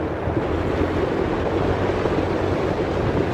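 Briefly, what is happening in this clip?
Wind rushing over the microphone of a moving scooter, a steady, even rush of noise with no clear engine note.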